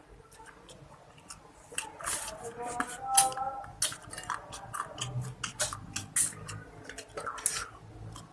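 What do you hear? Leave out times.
A man chewing a mouthful of crab noodles, faint, with many short irregular clicks and smacks of the mouth.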